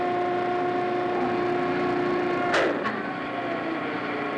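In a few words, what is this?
tone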